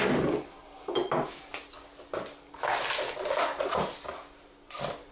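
Small cardboard boxes and aluminium kit parts being handled and set down on a worktop: a sliding rustle at the start, then a scatter of light knocks, taps and rustles.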